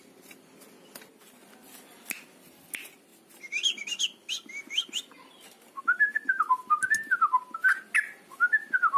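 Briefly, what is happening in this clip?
Caged yellow-vented bulbul singing.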